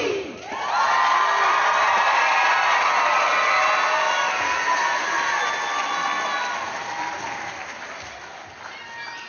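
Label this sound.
haka chant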